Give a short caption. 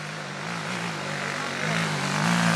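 Dirt bike engines running as two off-road motorcycles come down a trail, the engine note wavering up and down as the throttle is worked.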